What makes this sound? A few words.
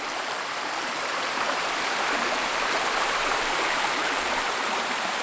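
stream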